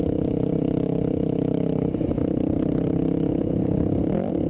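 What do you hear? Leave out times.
Dirt bike engine running under way, its pitch rising and dipping a little with the throttle.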